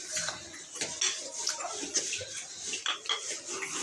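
Wooden rolling pin rolling stuffed dough on a floured wooden board, with scattered light knocks and clacks of wood on wood, the sharpest about a second in and again about three seconds in.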